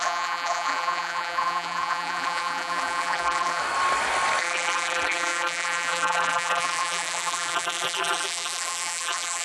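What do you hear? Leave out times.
Bowser ALCO C-636 model locomotive running, its motor and truck gears whirring and its wheels rolling on the track; the locomotive is new with little run time and is being checked for gear noise.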